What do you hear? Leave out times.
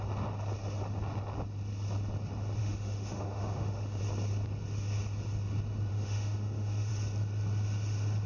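Outboard motor of an inflatable chase boat running at steady speed, a constant low drone, with wind buffeting the microphone in gusts and water rushing past the hull.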